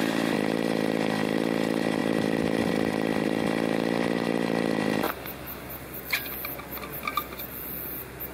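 Petrol brush cutter engine running steadily for about five seconds, then cutting off suddenly. Afterwards: quiet open air with insects chirping and a couple of faint clicks.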